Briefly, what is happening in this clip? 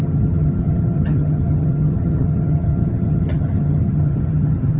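Steady cabin noise inside a Boeing 787-9 airliner: a low rumble of engines and airflow with a few steady hums on top, and a couple of faint clicks.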